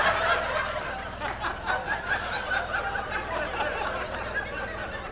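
Audience laughing, loudest at the start and slowly dying down.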